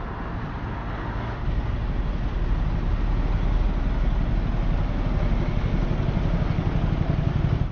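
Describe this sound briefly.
Urban street ambience of road traffic.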